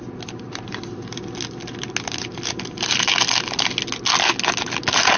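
Wrapper of a 2018 Topps Gallery baseball card pack being torn open by hand: soft rustling and clicks at first, then louder crinkling and tearing from about three seconds in.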